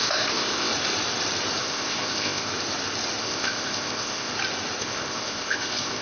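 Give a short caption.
Prawns sizzling in a stainless steel saucepan, a steady frying hiss as they finish pan-frying.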